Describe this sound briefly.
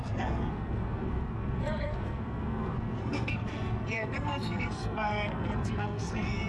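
Steady low rumble of road and engine noise inside the cabin of a moving car, with faint voices over it.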